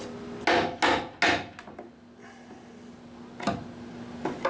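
Hammer striking a Japanese chisel to chop out a notch in a maple board: three sharp blows in quick succession about half a second in, then three more, the first loud and the next two lighter, around three and a half to four and a half seconds in.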